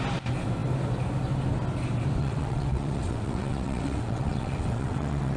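Steady low rumble of motor traffic in a street.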